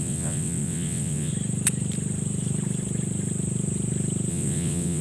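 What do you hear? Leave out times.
Swamp insects buzzing steadily at a high pitch over a low, rapidly pulsing drone.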